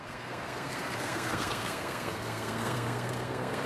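2013 Ford Focus ST's 2.0-litre turbocharged four-cylinder engine running hard through an autocross course. The sound swells over the first second into a steady low engine note under a broad rushing noise.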